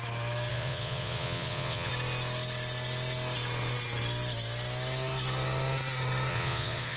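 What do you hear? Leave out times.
Husqvarna two-stroke brushcutter fitted with a cutting disc, running at high revs as it clears brush and ferns.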